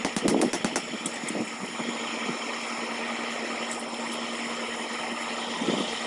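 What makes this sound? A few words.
metal clink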